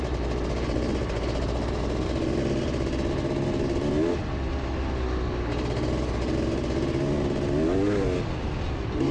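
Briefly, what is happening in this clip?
Honda CR500's 491 cc single-cylinder two-stroke engine running under load on a trail ride. Its pitch rises and falls continually as the throttle is opened and closed.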